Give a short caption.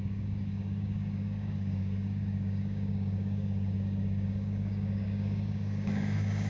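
John Deere 8520 tractor's six-cylinder diesel engine running steadily under load while pulling a five-furrow reversible plough.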